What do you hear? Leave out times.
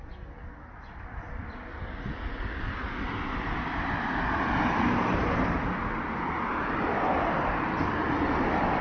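A road vehicle approaching and passing close by.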